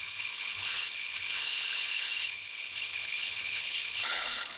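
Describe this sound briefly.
Workshop machinery or a power tool running on metal, heard as a string of short clips that start and stop abruptly.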